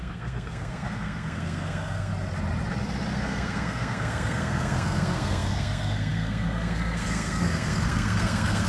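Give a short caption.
Cars and a van driving off and passing close by one after another, their engines running.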